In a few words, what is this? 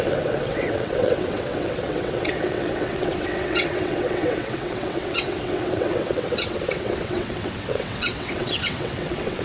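bird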